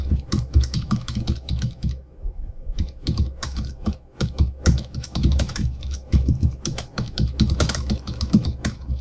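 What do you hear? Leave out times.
Typing on a computer keyboard.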